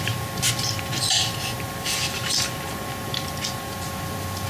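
Small clicks and light handling noises of fingers pressing and bending a thin copper-wire handrail on card model steps, the sharpest click about a second in, over a faint steady hum.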